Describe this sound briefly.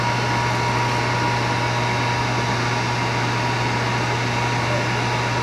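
Handheld electric heat gun running steadily: a constant rush of blown air with a steady hum.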